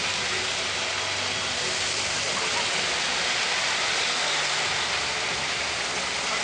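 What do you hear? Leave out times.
Steady rushing hiss of water spraying from a water-screen nozzle, with a low engine hum that comes and goes underneath.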